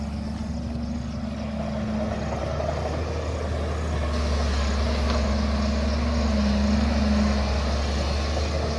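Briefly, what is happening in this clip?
JCB tracked excavator's diesel engine running steadily under load as it digs into the hillside.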